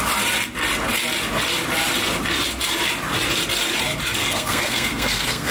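Metal trowel scraping mortar in a bucket and against concrete: a run of rough, gritty scraping strokes.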